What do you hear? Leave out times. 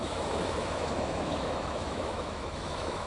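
Small waves lapping on a shingle beach, with low wind rumble on the microphone.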